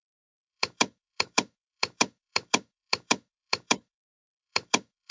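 Computer mouse button double-clicked about eight times in a row: pairs of sharp clicks, the pairs about half a second apart, with dead silence between them.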